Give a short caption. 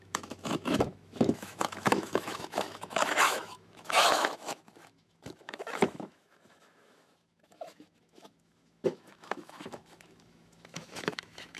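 Cardboard shipping case being opened and handled.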